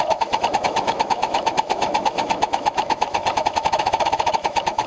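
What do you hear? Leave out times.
Ride-on live-steam Pacific locomotive running on its track, heard from on board: a steady, fast, even clatter of its running gear and wheels.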